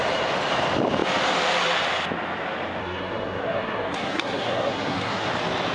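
Street traffic with a city bus driving past close by, its engine running. About a second in, a rush of hiss starts and cuts off sharply a little over two seconds in.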